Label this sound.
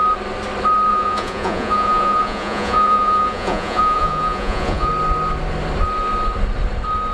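reversing alarm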